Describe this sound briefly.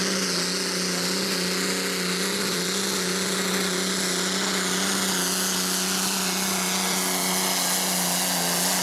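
Turbocharged diesel engine of a light pro stock pulling tractor running flat out under load as it drags the weight sled, a steady high-revving drone.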